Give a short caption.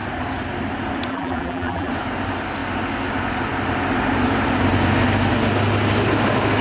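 GM-built HŽ 2062 diesel-electric locomotive approaching with a long passenger train, its steady engine drone growing louder as it nears.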